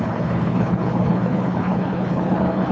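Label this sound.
bus engine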